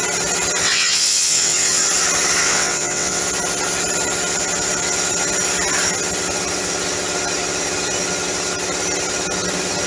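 Schulz CSV 20 Max belt-driven piston air compressor with its 5 hp three-phase electric motor running steadily, with a burst of hissing about half a second in. It runs normally, then cuts off near the end as it is switched off at the pressure switch.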